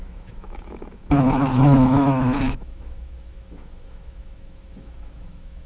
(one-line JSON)
{"title": "Mont-Saint-Guibert, Belgique - Fly eating", "date": "2016-06-05 14:25:00", "description": "In the collection of the all-animals eating, here is the fly. It was very complicate to elaborate a strategy to record this kind of insect, fierce and moving. I disposed a very attractive carrion, a too old dry cat food. It was disgusting. Above, I put a transparent plastic box with a big hole done on purpose. I sticked a recorder exacly above the carrion (poor recorder !), with no more than 5 millimeters free, and I let the fly go on. The 5 millimeters free space is inteded to force the fly to walk on the recorder as the outside of the carrion was enveloped in a plastic film, the free space to lick was the recorder side. A moment, two flies are interested but the second one is distant. You can here the first insect fly over, it licks and immedialy, feel insecure. It walks again to carrion, licks, walk, fly... This is a fly life...", "latitude": "50.64", "longitude": "4.61", "altitude": "123", "timezone": "Europe/Brussels"}